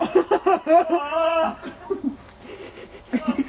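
People laughing in short, choppy bursts for about two seconds, then laughing again briefly near the end.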